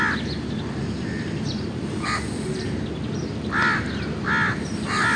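A bird calling five times in short calls, the last three in quick succession, over a steady low background noise.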